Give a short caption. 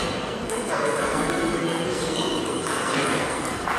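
Table tennis balls clicking off bats and table tops in quick, irregular succession during rallies, with strokes from neighbouring tables overlapping in a large, echoing hall.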